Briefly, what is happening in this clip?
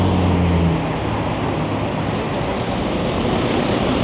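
City street traffic.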